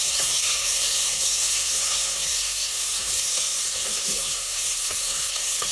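Chopped onion and tomato sizzling in hot oil in a stainless steel pressure cooker while a wooden spoon stirs them, with light scattered clicks of the spoon against the pot.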